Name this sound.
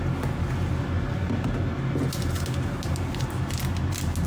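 kitchen handling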